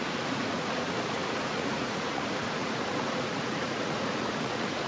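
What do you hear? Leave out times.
Steady rush of running stream water, even and unbroken.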